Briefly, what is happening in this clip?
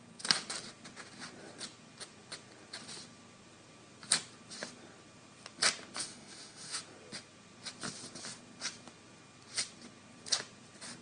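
A kitten's paws and claws batting and scraping at loose sheets of printer paper, the paper rustling and crackling in short, irregular scratches, a dozen or more.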